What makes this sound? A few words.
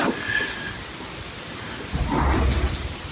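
lathe controls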